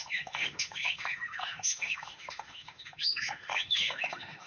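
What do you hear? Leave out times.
Mixed aviary flock of zebra finches and budgerigars calling continuously: dense, overlapping short chirps and squawks.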